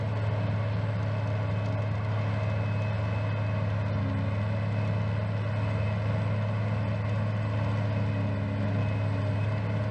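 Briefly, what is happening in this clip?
John Deere 8800i self-propelled forage harvester running steadily under load while chopping grass, a constant deep hum of engine and cutting drum with steady higher tones over it.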